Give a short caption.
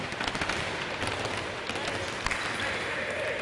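Several handballs bounced by players dribbling on a sports-hall floor.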